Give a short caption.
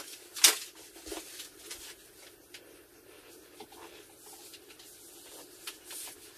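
Irregular clicks, taps and rustling from hands handling equipment.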